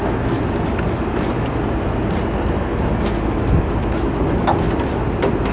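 Small sharp clicks and light knocks of wire terminals being unplugged and a circuit board being handled inside an outdoor air-conditioning unit's electrical panel, with a firmer knock about three-quarters of the way in. Over a steady low rumble.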